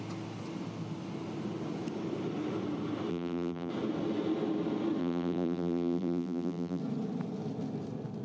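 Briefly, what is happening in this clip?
Twin-engine F-15J fighter taking off on full afterburner, its two F100 turbofans making a loud, continuous jet roar.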